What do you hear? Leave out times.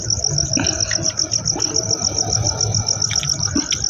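Crickets chirping in a steady, fast, even pulsing trill, with a few faint clicks.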